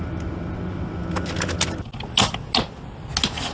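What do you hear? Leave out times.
Slime being stretched, poked and pressed by hand, giving off many small clicks and pops.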